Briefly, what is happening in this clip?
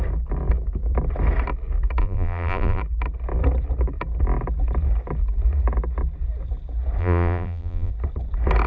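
Sailing outrigger canoe under way in strong, gusty wind: a heavy, constant low rumble of wind buffeting a mast-mounted camera's microphone, over water slapping and splashing against the hull and outriggers, with frequent short knocks.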